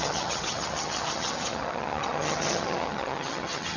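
Hand file scraping rust off a brake caliper bracket in quick, even strokes, about five a second. After about two seconds the strokes become slower and more broken.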